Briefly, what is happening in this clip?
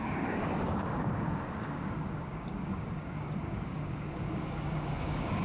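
Cologne Stadtbahn light-rail car coming up the track and passing close by: steel wheels rumbling on the rails under a steady low motor hum.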